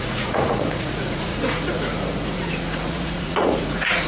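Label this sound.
pool balls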